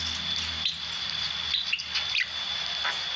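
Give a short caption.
Javan myna chattering and singing vigorously: dense runs of rapid clicks, whistles and harsh chirps with short pauses between them. A thin steady high tone runs underneath.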